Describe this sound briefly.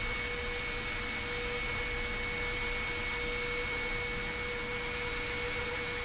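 Kress 800 FME router spindle running at speed with a steady whine as a small bit cuts a finishing pass around a carved letter, the CNC's motors moving it along.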